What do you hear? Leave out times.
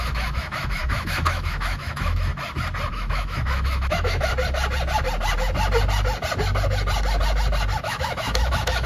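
A hand file rasping back and forth along the edge of a thin 3D-printed plastic part in quick, even strokes, flattening the edge for a glued joint.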